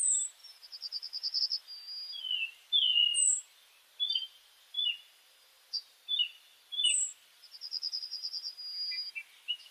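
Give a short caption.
Birdsong: several birds chirping.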